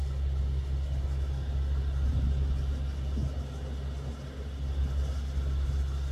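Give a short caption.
Steady low rumble of an idling engine, an even hum that holds without change.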